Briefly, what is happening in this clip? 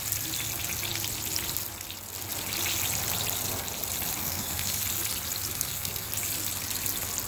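Porgy fish frying in a skillet of hot oil, sizzling steadily with many fine crackles and pops.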